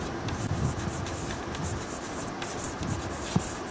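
Chalk writing on a chalkboard: a run of faint scratching strokes, with a sharper tap about three and a half seconds in.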